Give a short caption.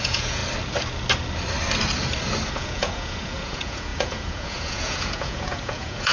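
Metal stylus of a Simply Scored scoring tool drawn along a groove of the scoring board, pressing a score line into cardstock.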